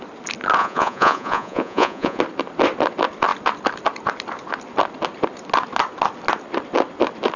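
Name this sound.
chalk chewing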